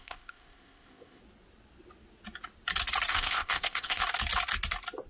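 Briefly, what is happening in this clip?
Keychron K3 low-profile keyboard with Keychron optical blue (clicky) switches being typed on.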